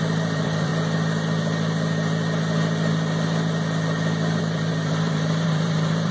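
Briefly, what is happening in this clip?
Multi-row orchard air-blast sprayer running steadily while spraying: a constant engine drone with a strong low hum under a broad rush of air from its fans.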